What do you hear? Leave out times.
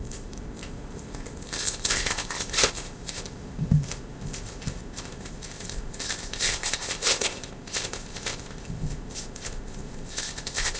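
Panini NBA Hoops trading card packs being ripped open and the cards handled: irregular tearing and crinkling of the wrappers, with light clicks and slides of cards being flipped through.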